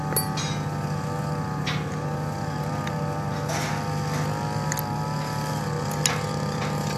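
Small brush cutter engine idling steadily, with a few light metallic clicks as a grinding disc is handled and fitted to the cutter's gear head.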